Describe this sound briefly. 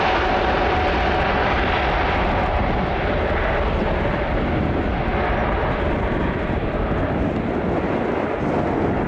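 Jet engines of a Qatar Airways Airbus A350-900, Rolls-Royce Trent XWBs, passing close.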